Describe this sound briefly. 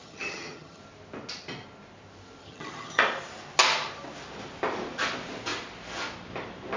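Metal parts and a heavy steel block being handled on a steel-topped workbench.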